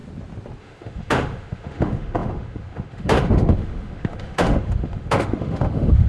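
Nail gun firing nails into OSB roof sheathing: four loud, sharp shots, irregularly spaced, with lighter knocks between them. Wind rumbles on the microphone underneath.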